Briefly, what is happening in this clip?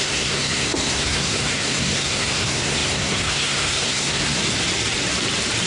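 Seekh kebabs shallow-frying in hot oil in a non-stick frying pan: a steady sizzling hiss of the oil as more kebabs are laid in.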